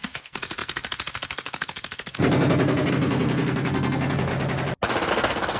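Full-auto gunfire in short edited strings. First a suppressed Arsenal SLR-107 AK-pattern rifle fires subsonic rounds at about ten shots a second. From about two seconds in, a louder burst comes from an unsuppressed short-barrelled Arsenal SLR-104UR, and near the end from a Glock 18 machine pistol on full auto.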